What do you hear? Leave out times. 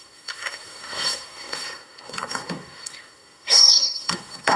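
Hard plastic clicks, knocks and rattles as the drain pump and float unit of a condenser tumble dryer is unclipped from the dryer's base and handled. Several sharp snaps, two of them with a short high ring, come at irregular intervals.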